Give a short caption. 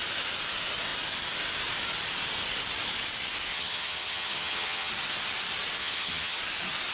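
Steam hissing steadily from GWR Manor-class 4-6-0 locomotive 7802 Bradley Manor as it stands, with steam escaping around the cylinders at the front end; the hiss swells and eases a little.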